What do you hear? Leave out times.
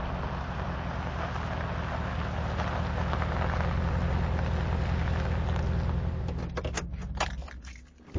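Chevrolet Silverado pickup truck's engine running steadily as the truck rolls slowly over a dirt and gravel clearing.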